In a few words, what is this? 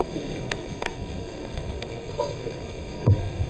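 clicks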